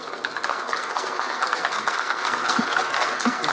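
Audience applauding steadily: many hands clapping.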